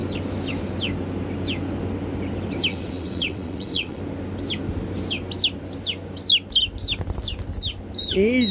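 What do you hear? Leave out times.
Young Black Marans chicks peeping.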